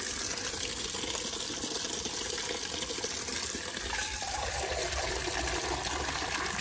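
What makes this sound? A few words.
water stream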